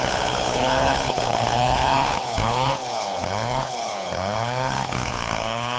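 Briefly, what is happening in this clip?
TECOMEC chainsaw ripping lengthwise through a coconut log, freehand milling it into boards.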